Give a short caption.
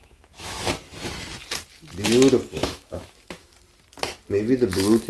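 Plastic wrapping being pulled and torn off by hand, crinkling irregularly, with short vocal sounds in between.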